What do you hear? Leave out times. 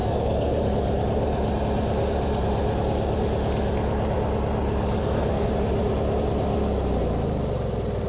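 Craftsman riding lawn tractor's small gasoline engine running steadily as it drives along.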